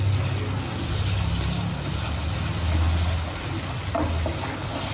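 A steady low rumble, with a few faint scrapes of a spatula stirring flour into melted butter in a non-stick pan, the start of a roux.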